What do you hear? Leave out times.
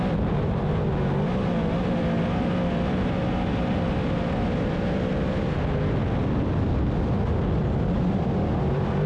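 Dirt modified race car's V8 engine heard from inside the cockpit on track, running loud at a fairly steady pitch.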